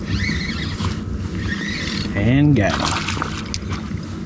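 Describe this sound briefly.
Low steady hum of a bow-mounted electric trolling motor.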